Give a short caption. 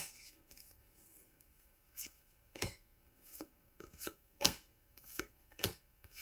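2020 Panini Contenders football trading cards flipped one at a time through a hand-held stack: about a dozen faint card-on-card snaps and slides at irregular intervals.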